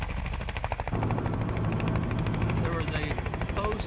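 Helicopter rotor running, a rapid, even beat of blade slap over a low drone, growing louder about a second in.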